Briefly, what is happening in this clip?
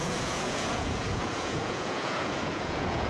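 Qantas Boeing 737-800 with CFM56 jet engines on landing approach, gear down, flying low overhead.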